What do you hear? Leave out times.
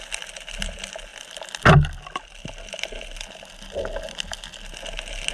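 Water gurgling as heard underwater on a diver's camera.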